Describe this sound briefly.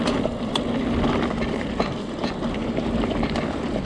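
Mountain bike ridden fast over a dirt forest trail: a steady rumble of tyres and riding noise with frequent short knocks and rattles as the bike goes over bumps, and a steady low hum underneath.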